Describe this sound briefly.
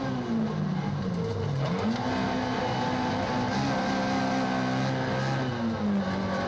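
Peugeot 206 rallycross car's engine heard from inside the cabin at full race effort: revs climbing through the gears, dropping sharply under braking a few times and pulling hard again, over a hiss of tyre and road noise.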